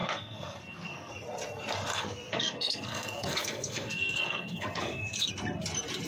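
Pet cockatiels calling in short chirps, with a held whistle a little past the middle, and a single sharp click about three and a half seconds in.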